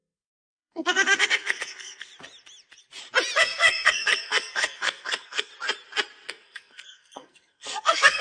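Rapid, high-pitched giggling laughter that starts about a second in, dies away around seven seconds and breaks out again near the end.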